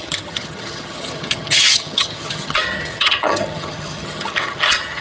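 Hand ratchet and socket on the caliper bracket bolts: scattered sharp metallic clicks, a short scrape, and a briefly ringing metal clink about three seconds in.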